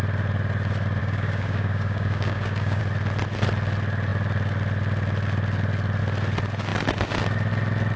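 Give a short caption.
Honda Varadero XL1000's 1000 cc V-twin engine running steadily at low, even revs while the motorcycle rides at a slow pace.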